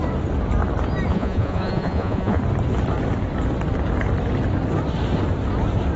San Marco, Wenecja, Włochy - Gondolas bobbing on the waves
Gondolas bobbing on the waves ( binaural)
OLYMPUS LS-100
Venezia, Italy, 12 December 2016, 12:14